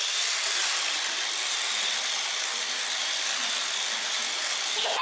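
Toy RC car's small electric motor and plastic gearbox whirring steadily as it drives, with a few clicks near the end.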